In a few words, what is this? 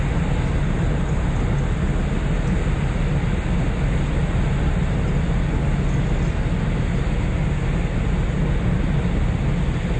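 ship engine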